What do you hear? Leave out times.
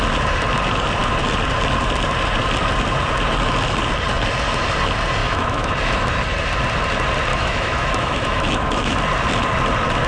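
Steady rush of wind and road noise on the microphone of a riding bicycle, with a low rumble throughout.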